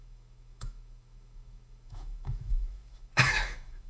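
A single sharp click about a second in, then near the end a short, breathy burst of a man's laughter.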